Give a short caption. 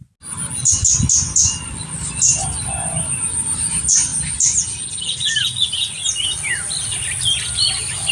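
Open-country ambience: many small birds chirping and calling over a steady high-pitched whine, with low rumbles now and then.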